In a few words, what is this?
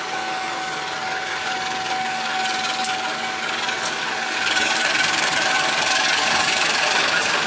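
locomotive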